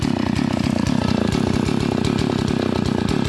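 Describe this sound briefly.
Stihl MS 381 chainsaw's 72 cc two-stroke engine running steadily on a test run.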